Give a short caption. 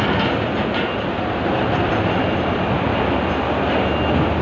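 Steady low rumble of heavy machinery and traffic.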